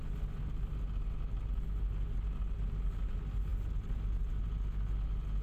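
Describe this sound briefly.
Steady low rumble of a car's engine and tyres on the road, heard from inside the moving car's cabin.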